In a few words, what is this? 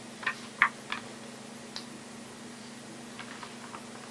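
clicks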